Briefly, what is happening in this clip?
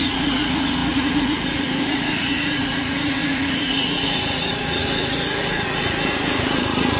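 Small engine of a concrete poker vibrator running steadily at constant speed, driving the vibrator's flexible shaft.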